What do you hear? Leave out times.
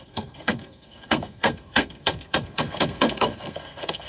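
Hammer driving nails into green bamboo.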